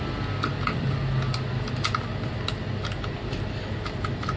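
Light, irregular clicks of keys being pressed on a computer keyboard, over a low steady hum.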